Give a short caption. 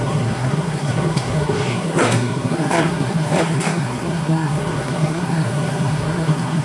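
Steel pieces knocking and clinking as they are handled on a forklift fork carriage.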